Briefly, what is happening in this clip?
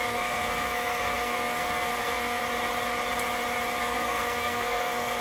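A small electric power tool's motor running with a steady whine.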